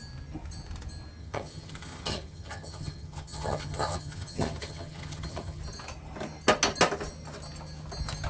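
Scattered metal clinks and knocks as a chrome motorcycle exhaust pipe is worked into place at the engine, with a quick cluster of sharp clacks about six and a half seconds in. A steady low hum runs underneath.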